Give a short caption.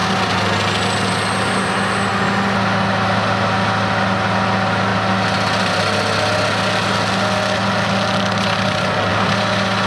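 Tracked stump grinder working: its engine running with a steady drone and the cutter wheel grinding into a tree stump.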